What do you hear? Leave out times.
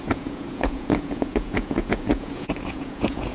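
Bamboo ear pick scraping and scratching inside a wired earbud.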